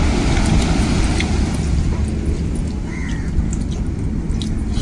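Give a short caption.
A crow cawing a few times.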